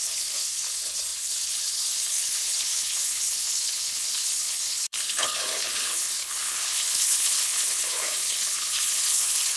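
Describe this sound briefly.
Fresh Swiss chard leaves sizzling steadily in a hot pan as they wilt down.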